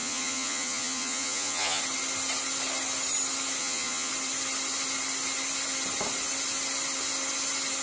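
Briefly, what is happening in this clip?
Electric blender running at a steady speed, pureeing cooked chiles and tomatoes into a salsa, a constant motor whine with a few faint knocks.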